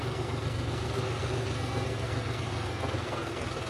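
John Deere tractor's diesel engine running steadily at low revs as the tractor rolls slowly, a low drone that eases off slightly near the end.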